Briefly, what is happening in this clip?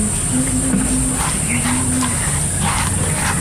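A bare hand mixing wet spice paste over raw fish pieces in a clay plate: soft squelches and many small clicks, over a steady high hiss.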